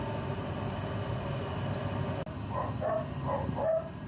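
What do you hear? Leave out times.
Steady noise of water boiling in a pot on a gas stove.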